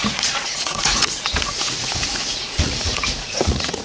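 Irregular dull knocks and bumps of handling: a glass jar being set on a wooden table and a handheld camera being moved close to it, with a cluster of low thumps near the end.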